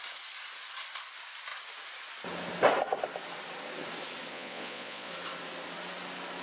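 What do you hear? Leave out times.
Concrete wall crunching and cracking in the hydraulic crusher jaws of a Caterpillar 345C L long-reach excavator, with broken rubble falling and the steady hiss of a dust-suppression water spray.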